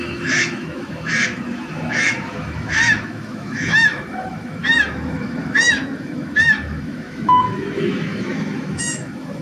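Short pitched calls played through a laptop speaker, repeating a little under a second apart, with a brief beep about seven and a half seconds in and two more calls near the end.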